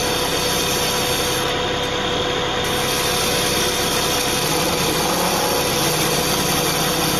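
Wood lathe running with a gouge making light bevel-rubbing cuts on the spinning wood, a steady hiss of cutting over the motor's hum. It cuts off suddenly near the end.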